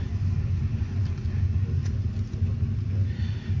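A steady low rumble runs throughout, with faint rustling of plastic packaging near the end.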